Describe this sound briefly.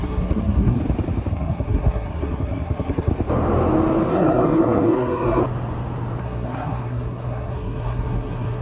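Loud rushing noise of a wildfire, with a fast chopping that fits a firefighting helicopter over the flames.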